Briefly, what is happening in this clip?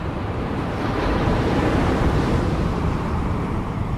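Ocean waves.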